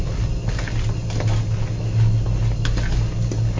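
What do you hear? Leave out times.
Metal spoon stirring flour, dry yeast and salt in a plastic bowl: soft scraping with a few light clicks of the spoon against the bowl, over a steady low hum.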